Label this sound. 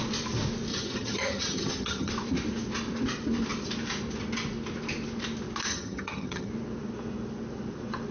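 spoon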